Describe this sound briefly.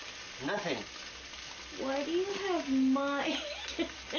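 Food sizzling in a frying pan, a steady hiss, with several wordless pitched sounds that glide up and down over it.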